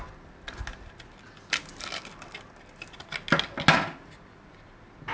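Stiff clear plastic blister packaging crackling and clicking as a USB flash drive is worked out of it by hand, with a louder clatter about two-thirds of the way through.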